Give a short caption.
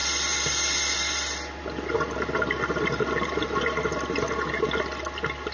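Scuba diver breathing through a regulator underwater.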